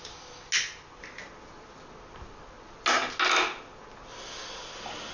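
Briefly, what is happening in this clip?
A man's short, breathy sniffs and exhales.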